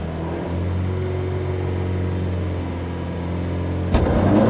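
Volvo 240 rally car's four-cylinder engine heard from inside the cabin, held at steady revs at the stage start, then about four seconds in it revs up and gets suddenly louder as the car launches onto the gravel.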